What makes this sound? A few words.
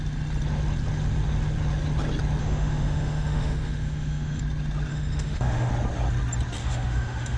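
lathe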